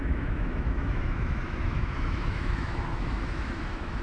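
Jet airliner engines running during takeoff, a steady noise heavy in the low end.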